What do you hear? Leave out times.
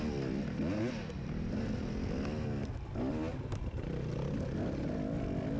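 Husqvarna TX 300 two-stroke enduro motorcycle engine under constantly changing throttle.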